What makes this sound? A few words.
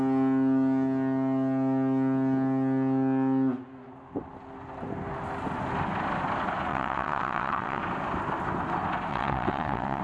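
ship's whistle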